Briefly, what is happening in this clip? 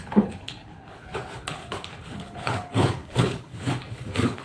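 Hands handling a large cardboard shipping box and picking and pulling at its packing tape.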